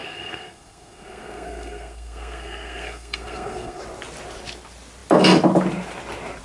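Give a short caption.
Heavy breathing in and out while thick steam oil is poured slowly and almost silently into a metal lubricator oil pot.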